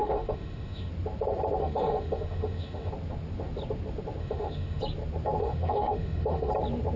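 Sparrows pecking at a piece of baguette wedged in a tent guy line, heard as bursts of rapid knocking carried up the line into the tent pole the camera is mounted on, which makes the pecking unnaturally loud. Short falling sparrow chirps come over it about once a second.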